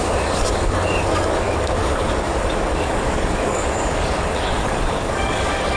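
Steady outdoor noise on the microphone, with a few faint, short bird calls above it.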